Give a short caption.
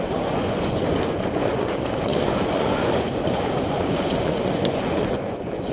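Downhill mountain bike ridden fast down a dirt forest trail: wind rushing over the helmet camera's microphone, with tyres rolling on dirt and occasional clicks and rattles from the bike.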